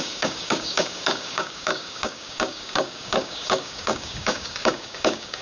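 Steady hammer blows, about three a second, driving a large nail through a steel strap into a wooden log crossbeam; about sixteen strikes that stop shortly before the end.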